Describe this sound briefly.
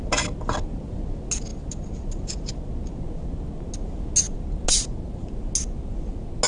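Metal parts of a disassembled e-bike hub motor clutch clicking and clinking as they are handled and turned by hand.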